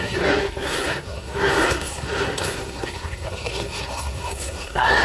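A man breathing hard in a few separate puffs, the loudest near the end.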